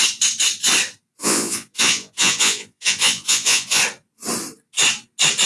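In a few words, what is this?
breath sounds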